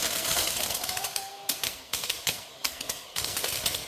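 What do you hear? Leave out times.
Triangle fountain firework crackling loudly, a dense, rapid popping like a string of tiny firecrackers as it throws out crackling sparks.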